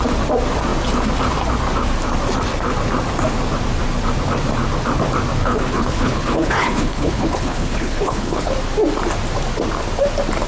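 Two-week-old Bernese mountain dog puppies nursing: a steady patter of suckling and smacking with small squeaks, and one louder squeak about six and a half seconds in.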